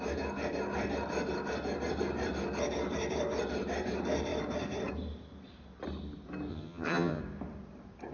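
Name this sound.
wire brush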